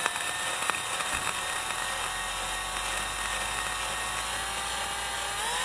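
Cordless drill spinning a diamond-coated bit into a glazed ceramic tile at low speed with light pressure: a steady motor whine over a gritty grinding, rising as the drill spins up at the start. About five and a half seconds in, the whine climbs in pitch.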